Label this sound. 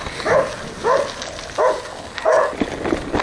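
dog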